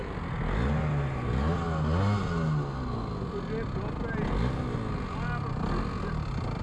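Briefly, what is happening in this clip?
Motorcycle riding in traffic, recorded on a helmet camera: wind rushes over the microphone and the engine runs underneath.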